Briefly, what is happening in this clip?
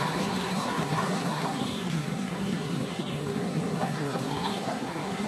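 Lake water lapping steadily at the shore, with repeated high chirping calls that rise and fall throughout.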